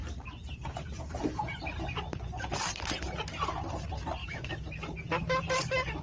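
A flock of young kampung chickens clucking, with short calls scattered throughout and a louder run of about four clucks near the end.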